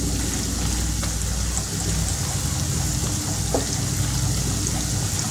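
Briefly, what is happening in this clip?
Cornflour-coated potato strips frying in hot oil in a wok, a steady sizzle as a spatula turns them.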